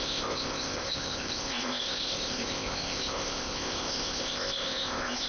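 Flies buzzing around fallen fruit: a steady, dense insect buzz that slowly grows louder, with faint short high chirps repeating over it.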